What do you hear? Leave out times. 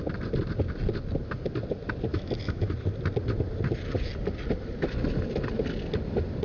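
Longboard wheels rolling on a paved path: a steady low rumble broken by many small clicks and knocks.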